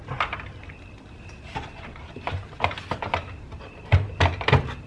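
Plastic clicks and knocks of a Rain Bird ESP sprinkler controller's faceplate being unplugged and pulled out of its cabinet: a few scattered sharp knocks, then a quick cluster of louder ones about four seconds in.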